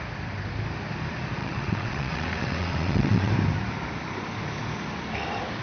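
Street traffic with a steady engine hum, swelling as a car passes close about two and a half seconds in.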